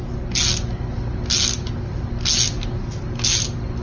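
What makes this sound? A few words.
ratchet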